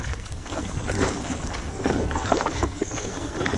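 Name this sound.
kayak paddle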